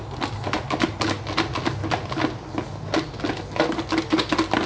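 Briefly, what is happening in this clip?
Fried chicken pieces rattling inside a lidded plastic tub as it is shaken hard to coat them in dry tom yum seasoning powder.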